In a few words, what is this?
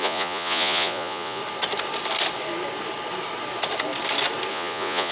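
teletype machine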